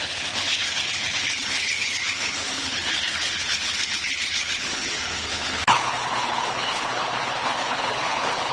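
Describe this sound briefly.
Amtrak Superliner passenger train rolling past on the yard tracks: a steady rumble of wheels on rail.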